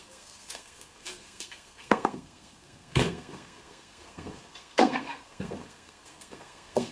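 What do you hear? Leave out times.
Handling sounds on a worktable.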